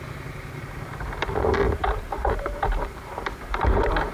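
Close-up knocks, clicks and rustling from the motorcycle and its bike-mounted camera being handled, starting about a second in, with the loudest knock about three and a half seconds in.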